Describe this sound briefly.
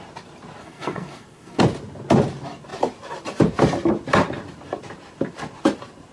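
Wooden beehive box sides knocking and thunking as their finger joints are fitted together, a string of sharp knocks.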